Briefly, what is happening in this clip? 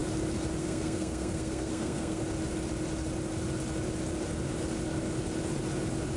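Steady mechanical hum with one constant mid-pitched tone and a fainter higher one, over an even rushing noise of falling water, from a water-strobe rain installation running.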